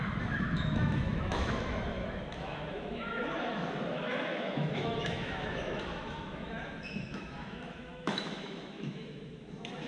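Badminton rackets hitting shuttlecocks: sharp, scattered hits among players' voices, echoing in a large gym hall, with one louder hit about seven and a half seconds in.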